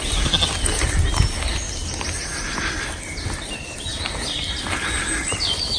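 Flock of sheep walking over grass: soft, scattered hoof steps and rustling, with low rumbling in the first second and a half.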